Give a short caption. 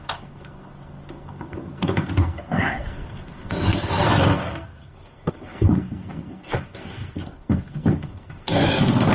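Cordless impact driver running in several short bursts, driving screws to fasten a brass drop-ear PEX fitting down to a plywood base, with some bursts carrying a high motor whine and handling knocks in between.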